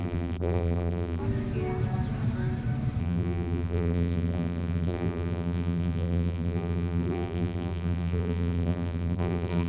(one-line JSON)
{"title": "Qixing Park, Taipei - In the Park", "date": "2013-11-03 13:41:00", "description": "Holiday in the park community festivals, Binaural recordings, Sony PCM D50 + Soundman OKM II", "latitude": "25.14", "longitude": "121.50", "altitude": "20", "timezone": "Asia/Taipei"}